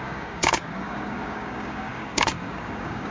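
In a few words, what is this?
container forklift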